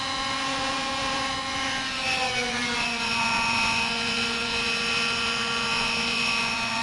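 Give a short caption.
Thunder Tiger 46 model airplane engine running flat out on a small eddy-current dynamometer, a high, buzzing whine.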